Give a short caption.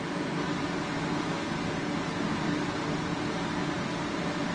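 Steady mechanical hum, like a fan or motor running, with a few low held tones.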